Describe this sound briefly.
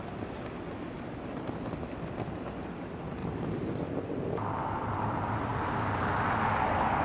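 Outdoor ambient noise, a steady rushing without distinct events, growing gradually louder.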